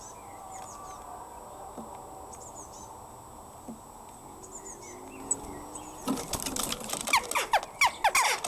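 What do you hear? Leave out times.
Jackdaw pecking at food on a wooden feeder post.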